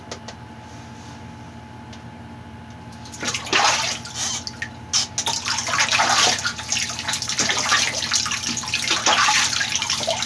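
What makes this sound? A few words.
water tap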